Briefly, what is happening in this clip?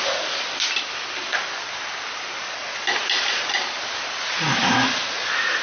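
Close rustling and crackling of hands working through hair, with a few light clicks scattered through it.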